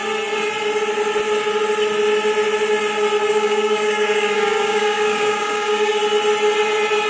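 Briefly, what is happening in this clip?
Small quadcopter drone in flight, its propellers giving a steady buzzing whine with a high hiss. It grows gradually louder as the drone comes closer.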